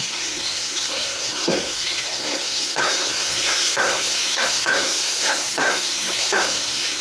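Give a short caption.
Masala frying in oil in a steel kadhai, a steady sizzle.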